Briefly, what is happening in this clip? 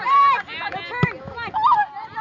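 Players and coaches shouting calls during a soccer game.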